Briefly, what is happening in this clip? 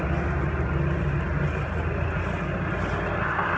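New Holland T6.145 tractor's diesel engine running steadily with a low, even hum.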